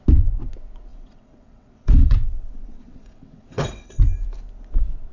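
Handling noise as a person fiddles with a piece of gear: a few dull thumps and knocks, the loudest about half a second in and near the middle, with a brief metallic clink a little later.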